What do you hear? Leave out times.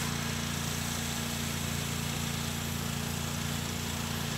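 A pressure washer's gas engine running steadily: a constant hum under an even hiss.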